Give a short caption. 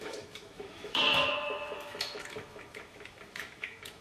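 Eggs being cracked one after another on a stainless steel mixing bowl.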